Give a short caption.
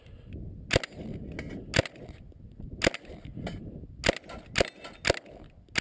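9mm MkII Sten submachine gun firing single shots at an irregular pace, about nine in all.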